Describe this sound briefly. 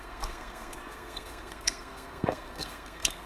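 A person chewing a mouthful of mozzarella cheese corn dog close to the microphone.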